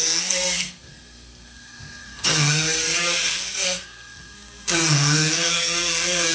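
Ryobi 4V cordless power carving tool (FVH51K) cutting wood with a gouge bit, in three spells of a buzzing whirr with quieter gaps between. Its pitch wavers and dips as it is pushed into the wood.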